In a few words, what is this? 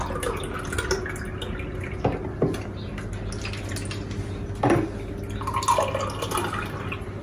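kitchen utensils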